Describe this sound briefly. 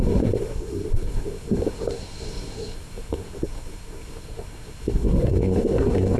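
Scuba diver breathing through a regulator underwater.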